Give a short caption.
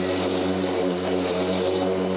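Makita battery-powered commercial lawn mower running at full power, its blade cutting long grass at the lowest height setting with a steady hum. It powers through without stalling.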